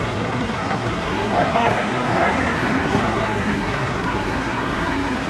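Steady street background noise: a traffic hum with faint, indistinct voices.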